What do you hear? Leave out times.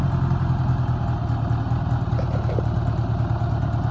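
1984 Honda Gold Wing GL1200's flat-four engine idling after a cold start from a −24° deep freeze.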